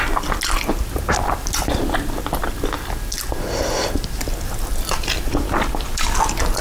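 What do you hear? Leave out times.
A person eating by hand close to a clip-on microphone: steady chewing and biting of mouthfuls of Isan mok kai (chicken with dill) and fresh vegetables, with many crisp crunches.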